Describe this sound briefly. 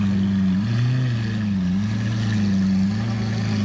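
Lamborghini Aventador's naturally aspirated 6.5-litre V12 idling and blipped again and again.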